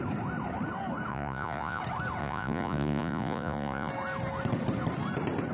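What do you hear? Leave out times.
Fireworks display going off: dense crackling and popping of bursting shells and rockets, with frequent sharp bangs and whistling rockets that glide up and down in pitch.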